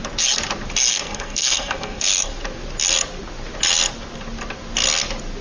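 Socket ratchet clicking in about eight short runs, roughly half a second apart, stopping near the end, as a 22 mm socket tightens a transmission drain plug.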